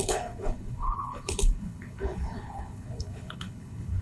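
A few faint, scattered clicks from a computer keyboard and mouse, in near silence.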